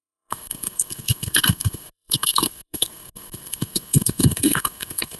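Typing on a computer keyboard, heard through a video-call microphone: irregular runs of quick key clicks starting about half a second in.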